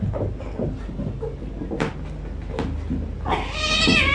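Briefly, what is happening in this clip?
Cats moving about on a carpet with soft scattered knocks and rustles.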